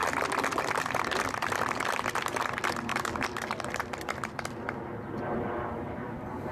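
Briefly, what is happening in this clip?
Audience applauding.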